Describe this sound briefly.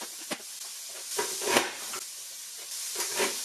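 Plastic Nicer Dicer Chef vegetable cutter being pressed shut again and again, the lid clacking down as red pepper pieces are pushed through its 12x48 mm blade grid: a series of sharp clacks with lighter ticks between. Food sizzles steadily in a frying pan underneath.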